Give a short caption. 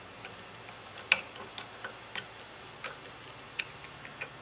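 Irregular small metallic clicks and taps of a screwdriver turning and seating the screws of a Fispa SUP150 mechanical fuel pump held in a bench vise, with a few sharper knocks among them.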